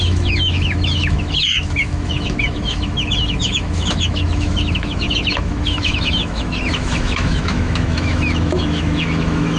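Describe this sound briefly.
A flock of young chickens peeping and cheeping, with many short high chirps coming thick and fast throughout, over a steady low hum.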